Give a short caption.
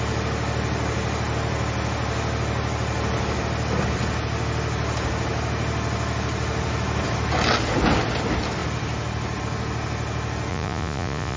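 Hydraulic scrap-car baler running under load with a steady low hum as it crushes a car body.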